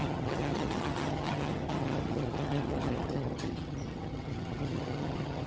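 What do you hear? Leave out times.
Cabin noise of a moving KRL Commuterline electric commuter train: a steady rumble of wheels on rail.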